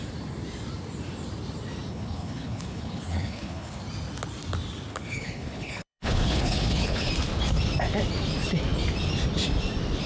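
Birds chirping in tropical woodland, a scatter of short high calls over a steady outdoor background, with a few sharp crunches and knocks. The sound drops out briefly just past halfway and comes back louder, with the chirps more frequent.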